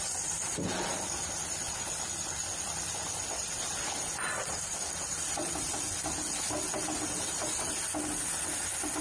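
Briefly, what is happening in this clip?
Chopped onions sizzling as they fry in hot oil in a nonstick pan.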